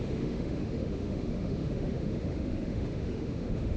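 Steady low rumble of wind buffeting the microphone, over the wash of surf breaking on the shore.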